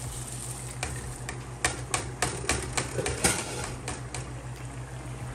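A quick, irregular run of sharp knocks of kitchenware against a cooking pot as rice is added to the chicken for tehari, most of them between about one and a half and three and a half seconds in.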